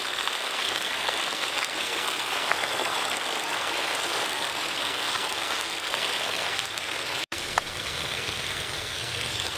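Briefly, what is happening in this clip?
Frogs deep-frying in hot oil in a wok.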